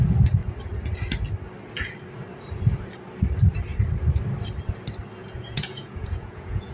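Aari hook needle punching in and out of cloth while making chain stitches, giving faint, irregular clicks with soft low thuds of handling.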